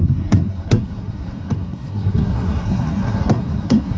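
Sharp knocks, three in quick succession about 0.4 s apart, then a faint single one, then three more near the end, over a low steady rumble.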